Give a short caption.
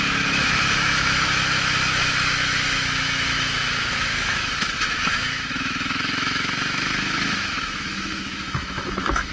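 Voge 300 Rally's single-cylinder engine running steadily at riding speed.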